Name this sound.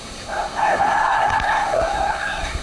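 rooster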